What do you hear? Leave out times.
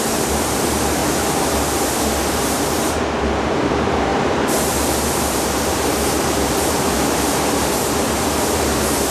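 Gravity-feed paint spray gun hissing steadily while spraying clear coat.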